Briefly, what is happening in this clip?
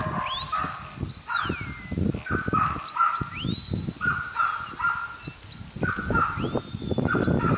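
Shepherd's whistle commands directing a working sheepdog.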